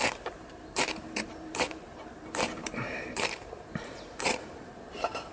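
A small ferrocerium fire steel scraped hard with a metal striker, about nine short rasping strokes at an uneven pace. The rod is throwing a strong shower of sparks onto the tinder.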